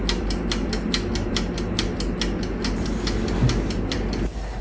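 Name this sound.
oven timer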